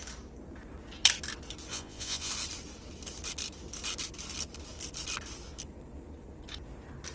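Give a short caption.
Hand wrench loosening engine case bolts: short bursts of rapid clicking, as a ratchet is swung back and forth.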